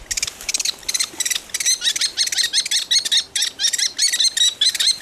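Common kestrel nestling calling while being handled: a rapid series of shrill, repeated calls, about five a second, getting louder about one and a half seconds in.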